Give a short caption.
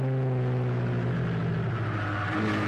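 A race car's engine heard from inside the cabin under racing load.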